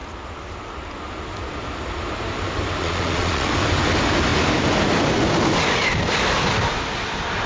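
Passenger train passing close by: a rumble and rush of wheels on rail and moving air builds up, stays loud as the train goes past, and drops away sharply near the end as the last car clears.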